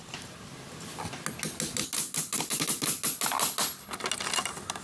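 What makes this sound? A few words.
tapping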